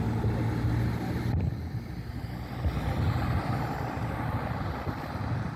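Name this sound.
fireworks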